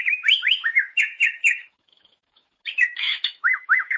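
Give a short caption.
Cucak ijo (green leafbird) singing.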